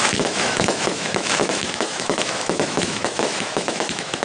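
Aerial fireworks going off: a rapid, irregular run of sharp cracks and pops, several a second, over a steady hiss.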